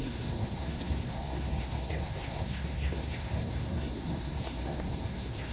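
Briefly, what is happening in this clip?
Cicada calling: a steady, high-pitched, finely pulsed buzz that goes on without a break.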